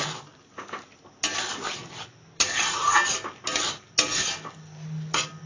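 Metal spatula scraping and stirring a thick vegetable mixture in a metal kadai, in irregular scraping strokes of about a second or less, roughly one a second.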